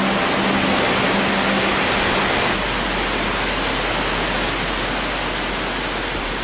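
Steady rushing of a large waterfall cascading down a steep rock face, taking on a deeper rumble about two and a half seconds in.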